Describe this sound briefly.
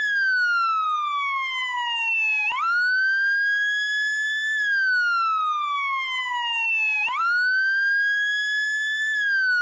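Wail siren of a SAMU motorcycle ambulance sounding continuously. Each cycle jumps quickly up in pitch, holds briefly.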